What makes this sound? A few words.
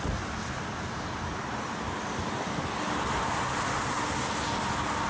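road traffic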